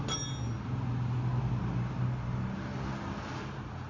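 A steady low motor hum, like a vehicle engine running nearby, with a sharp click about a third of a second in.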